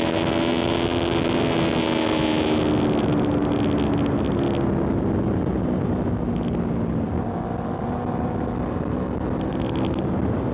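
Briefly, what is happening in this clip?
Aprilia Tuono V4 1100 Factory's V4 engine running under way, its pitch climbing and easing off several times with the throttle. Rushing wind and road noise sit beneath it.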